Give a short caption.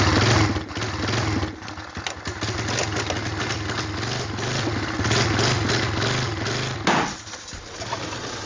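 Engine of the McLean Wheel, a one-wheeled motorcycle, running and revving unevenly.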